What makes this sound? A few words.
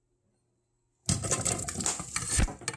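vegetables in pot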